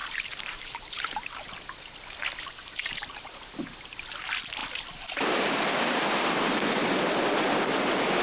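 Light water splashing and dripping alongside a canoe on a lake, then a sudden cut to the steady loud rush of whitewater in a creek rapid.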